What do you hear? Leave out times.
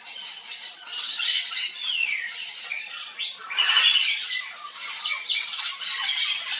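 Yellow-faced parrots calling: harsh squawks repeated in quick runs, with only short pauses.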